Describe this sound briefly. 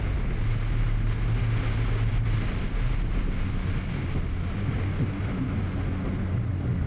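Heavy downpour pelting a moving car, heard from inside the cabin, over a steady low drone of engine and tyres on the wet road.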